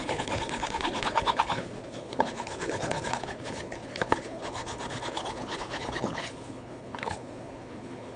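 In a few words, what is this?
leather rubbing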